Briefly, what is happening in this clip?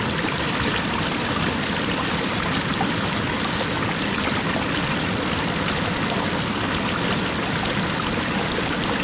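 Mountain waterfall spilling down a steep rock face: a steady, unbroken rush of falling water.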